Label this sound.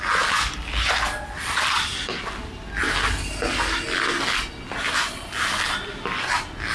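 footsteps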